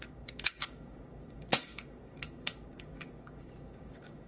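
Walther PPK/s CO2 BB pistol being worked in the hands: a run of light, irregular mechanical clicks, with two sharper, louder snaps about a half and one and a half seconds in.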